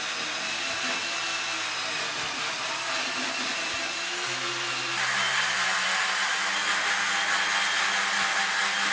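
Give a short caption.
Handheld electric rotary tool with a small abrasive bit running against the metal vase, a steady high whine.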